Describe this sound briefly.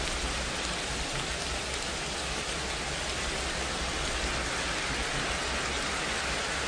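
Steady rain ambience: an even hiss of rain falling on a surface.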